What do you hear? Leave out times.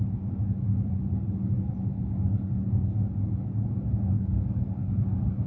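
Steady low electric hum from a Zentralbahn electric train standing at the platform with its auxiliary equipment running.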